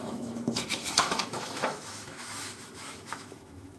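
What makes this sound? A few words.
paper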